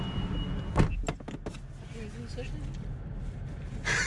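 Low steady hum of a pickup truck idling, heard inside the cab. A high steady tone stops about a second in at a sharp knock, the loudest sound, followed by a few quick clicks.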